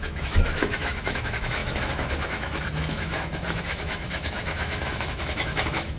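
Shaving brush working soap lather over a stubbled face: a faint, rapid, bristly scratching that stops shortly before the end, with one soft bump a little under half a second in.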